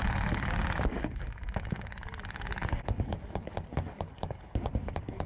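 Blank gunfire: a dense, fast rattle of rapid fire for about the first three seconds, then a stream of sharp separate shots, several a second.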